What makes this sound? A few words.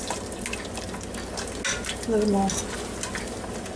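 whisk in pot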